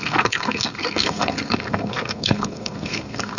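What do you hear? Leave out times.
Close-up chewing of glutinous-rice-battered fried squid in spicy tteokbokki sauce: wet, sticky smacks and many small mouth clicks.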